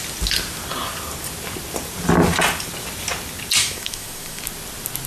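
Stainless knife and fork clicking and scraping against a ceramic plate a few times as food is cut and scooped. A low steady hum starts near the end.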